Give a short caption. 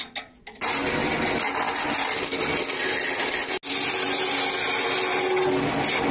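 Woodworking machinery.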